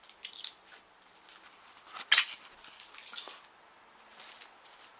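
Footsteps crossing a debris-strewn floor: a few sharp clinks and crunches of loose rubble underfoot, the loudest a little over two seconds in.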